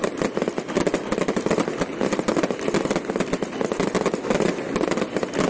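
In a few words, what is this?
fireworks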